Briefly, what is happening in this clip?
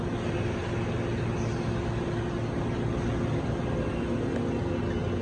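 Machinery running steadily: a constant hum with a few steady tones over an even rushing noise, as from pumps and machine tools circulating coolant.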